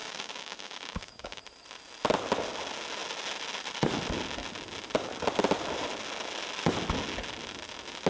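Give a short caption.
A 50 mm fireworks cake firing shot after shot.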